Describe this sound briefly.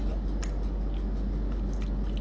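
Close-up chewing of a soft, mushy Oreo ice-cream sandwich: small wet mouth clicks and smacks scattered throughout, with no crunch. Under them is a steady low hum.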